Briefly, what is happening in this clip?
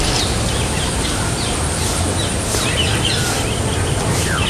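Outdoor ambience at a pond: birds chirping on and off throughout, over a steady background hiss.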